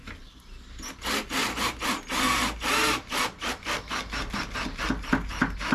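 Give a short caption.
Cordless drill driving a wood screw into film-faced plywood in short, uneven bursts.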